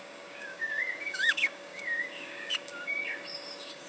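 Budgerigar warbling: a quick run of wavering, gliding whistled chirps that starts about half a second in and stops shortly before the end, loudest about a third of the way through.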